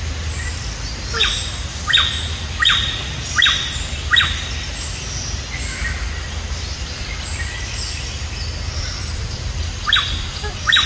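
A bird calling in a series of five sharp falling notes about three-quarters of a second apart, then two more near the end, with faint very high chirping and a steady low rumble in the background.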